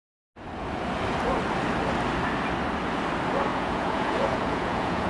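Steady rushing wind and sea noise on an outdoor microphone, starting abruptly about half a second in after silence.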